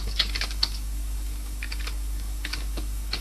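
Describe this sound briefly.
Keystrokes on a computer keyboard, typing a line of BASIC in short bursts of a few clicks each, over a steady low hum.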